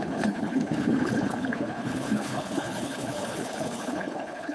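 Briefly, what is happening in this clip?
Scuba diver breathing through a regulator underwater.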